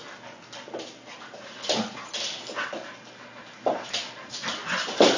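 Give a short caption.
A young Great Swiss Mountain Dog and a blue merle dog play-fighting, with irregular bursts of growls, yelps and whines.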